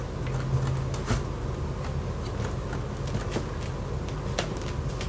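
Scattered light clicks and taps, about a dozen at uneven intervals, with the sharpest one about four and a half seconds in, over a low steady hum.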